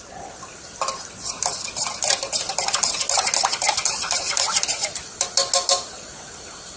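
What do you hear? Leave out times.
A utensil scraping and clinking against a metal camp cup of coffee.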